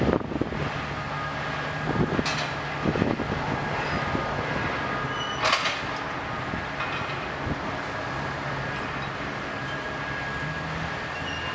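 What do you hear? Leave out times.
Rail crane's engine running steadily, with a few sharp knocks scattered through.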